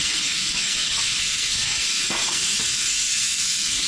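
A steady hiss with a few faint light knocks, like tools being handled.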